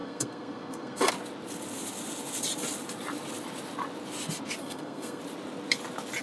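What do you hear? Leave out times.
Wooden pestle knocking and scraping in a large clay mortar as a salad is pounded and tossed.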